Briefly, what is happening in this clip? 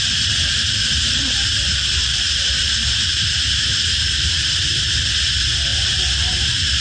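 Steady high drone of insects.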